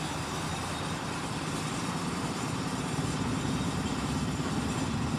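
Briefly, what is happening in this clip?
Heavy diesel engines running: a prime-mover truck pulling a lowboy trailer and a tracked rice combine harvester. The engine sound changes abruptly a few times.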